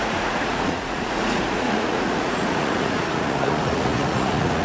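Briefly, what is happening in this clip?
Steady rushing noise from wind buffeting a handycam's built-in microphone on an open rooftop, mixed with the distant hum of city traffic. It dips briefly a few times.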